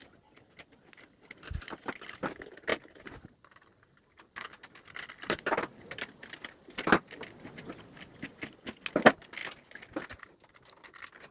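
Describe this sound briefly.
Scattered small metallic clicks and taps with light rustling: a screwdriver working the brass terminal screws of wall sockets, and insulated wire being bent and pushed into the terminals.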